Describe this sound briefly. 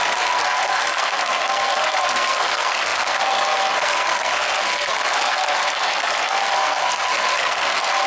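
Steady, dense applause that holds at one level throughout.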